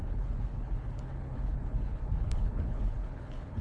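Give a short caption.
Car cabin noise while driving.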